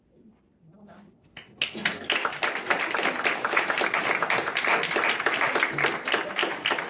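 A small audience applauding, starting about one and a half seconds in and carrying on as steady, dense clapping.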